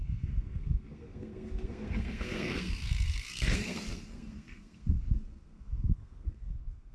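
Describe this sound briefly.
Mountain bike riding in over dry dirt toward a dirt jump.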